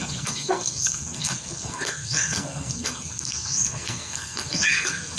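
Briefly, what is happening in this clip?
Close-up mouth sounds of a person eating: steady chewing and lip-smacking clicks. High chirping calls of birds are heard in the background.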